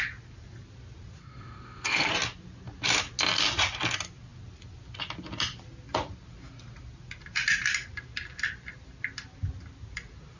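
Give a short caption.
Small plastic building bricks clicking and rattling as they are handled and pressed together: scattered sharp clicks and short clattering runs.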